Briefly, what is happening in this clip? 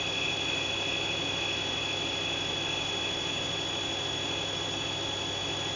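Mazak CNC lathe spindle running with a steady hum and a constant high whine while a carbide insert turns a metal part dry, with the coolant shut off.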